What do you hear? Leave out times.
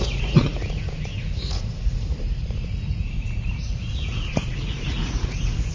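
Songbirds chirping over a steady low rumble, with a few sharp clicks scattered through.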